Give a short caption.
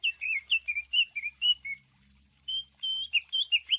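Caged green leafbird (cucak ijo) singing in full voice: phrases of rapid, repeated whistled chirps with short pauses between them.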